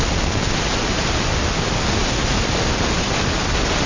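Steady, even hiss of background noise with no clear events in it, in a pause between a speaker's words.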